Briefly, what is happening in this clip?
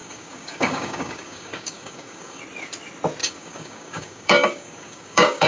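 Small grains crackling and popping in a steel ladle heated over a gas burner: scattered quiet crackles.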